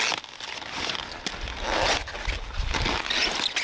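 Cauliflower leaves and stalk rustling and crackling in a few bursts as hands twist and pull at a large cauliflower head, trying to snap the tough stem by hand.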